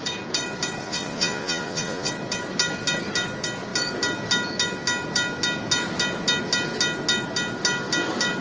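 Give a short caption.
Empty covered grain hopper cars rolling past close by, their wheels rumbling and clacking on the rails.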